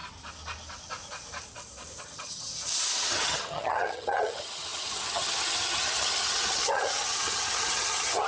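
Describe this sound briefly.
A dog panting rapidly.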